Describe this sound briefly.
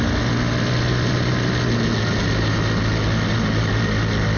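Champ kart's Briggs & Stratton Animal single-cylinder four-stroke engine running hard around a dirt oval, heard onboard, its note holding mostly steady with a few slight dips in pitch.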